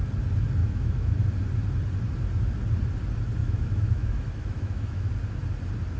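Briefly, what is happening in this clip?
Car driving, heard from inside the cabin: a steady low rumble of tyres and engine on the road.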